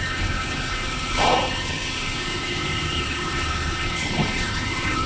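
A steady electrical buzz: a thin high whine over a low hum. Two short rustles break in, about one and a half seconds in and again near the end, the second as a bundle of clothes is gathered up.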